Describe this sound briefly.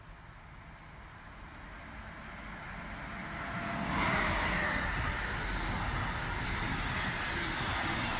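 Siemens Vectron (Class 193) electric locomotive approaching and passing through at speed.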